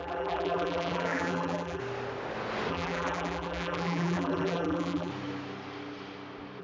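Cars passing by at speed one after another, about three in quick succession, each engine's pitch dropping as it goes past, then fading away.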